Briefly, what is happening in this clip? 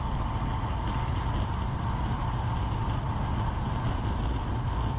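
Wind rushing over a bike-mounted GoPro's microphone at racing speed, mixed with tyre and road noise: a loud, steady low rumble with a thin steady hum above it.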